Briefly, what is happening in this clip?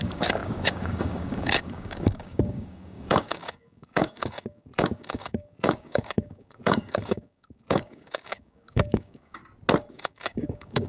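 Remington 870 pump-action 12-gauge shotgun fired a dozen or so times in a stage run, with the sharp clack of the pump being racked between shots.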